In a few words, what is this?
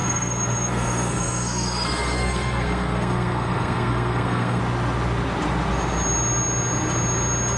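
excavator engine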